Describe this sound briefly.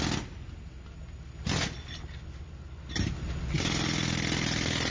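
Pneumatic jackhammer breaking up sidewalk pavement.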